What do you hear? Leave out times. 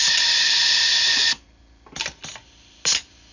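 Compressed air hissing steadily from the pneumatic ABH-1A attachment on the sewing machine.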